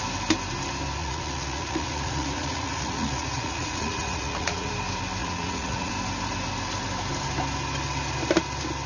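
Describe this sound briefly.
Diced onion sizzling in hot oil in a nonstick pan, with a few sharp clicks of a plastic spatula against the pan as it is stirred.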